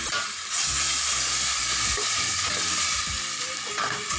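Pork chunks sizzling as they sauté in a stainless steel pot, stirred with a spoon that scrapes and knocks against the pot several times, most often near the end.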